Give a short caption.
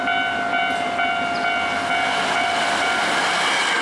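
Level-crossing warning bell ringing in a steady pulsing rhythm while Hankyu 9300-series electric trains pass, wheels clacking over the rail joints.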